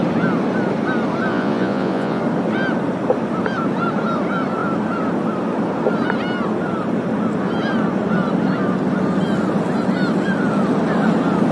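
A flock of birds calling: many short, repeated honking calls overlapping throughout, over a faint low steady hum and a few small knocks.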